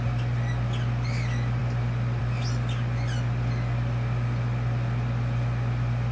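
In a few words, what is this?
budgerigar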